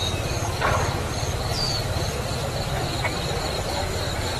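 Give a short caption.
Insects chirping steadily in a fast, rhythmic high trill, with a few short bird chirps over a low background rumble.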